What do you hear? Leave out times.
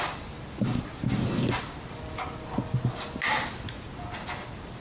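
Wire cutters snipping through a fluorescent light fixture's wires.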